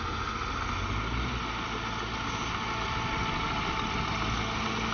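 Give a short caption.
Shantui crawler bulldozer's diesel engine running steadily as the blade pushes a mound of soil.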